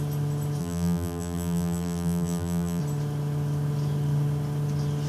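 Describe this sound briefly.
Steady low mechanical hum with a strong single low tone and overtones, unchanging throughout.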